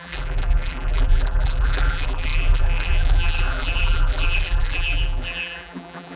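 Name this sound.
crow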